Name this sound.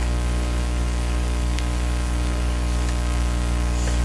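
electrical hum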